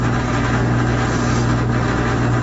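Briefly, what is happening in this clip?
A spatula scraping and stirring thick brownie batter and flour in a mixing bowl: faint, irregular soft scrapes. A steady low hum runs underneath and is louder than the scrapes.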